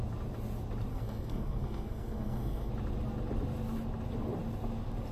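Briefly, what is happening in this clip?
Public bus driving, heard from inside the cabin: a steady engine drone and road rumble, with the engine tone shifting up and down several times.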